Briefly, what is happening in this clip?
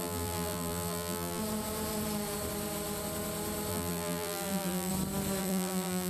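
DJI Phantom 1.1.1 quadcopter's four motors and propellers whining steadily, heard close from the camera on its own frame.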